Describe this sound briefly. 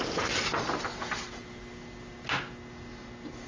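Hands rubbing and rolling a piece of plasticine clay between the fingers.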